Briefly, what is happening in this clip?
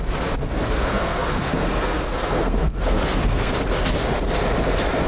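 Amtrak Empire Builder Superliner car running at speed, heard from inside at the window: a steady low rumble and rush of wheels on rail.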